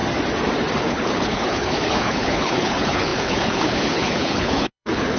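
Muddy floodwater rushing down a street in a torrent: a steady, even rush of water that cuts out briefly about four and a half seconds in.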